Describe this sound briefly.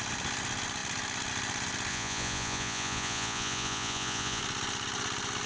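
A small diesel engine and an electric water pump running steadily together. They drive the paralleled pumps of a well-drilling rig that flush drilling mud up out of the borehole.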